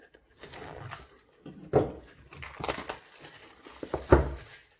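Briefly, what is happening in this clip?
Plastic wrapping being torn and crinkled off a smartphone box.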